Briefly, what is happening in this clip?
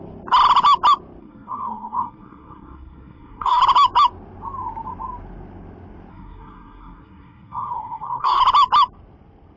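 Zebra dove singing.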